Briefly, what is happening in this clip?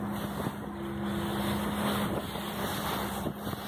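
Motorboat engine running steadily underway, under a loud rush of water and wind along the hull.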